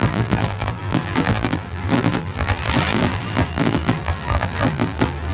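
Aerial fireworks shells bursting in quick, irregular succession, several sharp bangs a second, with a brief hissing crackle about two and a half seconds in.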